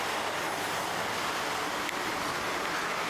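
Steady rushing noise of riding along on a bicycle with the camera, with a low hum underneath and a couple of light clicks.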